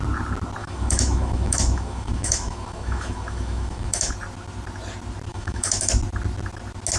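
Computer mouse button clicking: single sharp clicks about a second apart, with a quick run of several clicks about five and a half seconds in.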